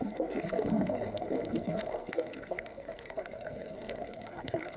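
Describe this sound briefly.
Muffled rushing and gurgling of water heard underwater while snorkeling over a reef, with scattered clicks and a few knocks.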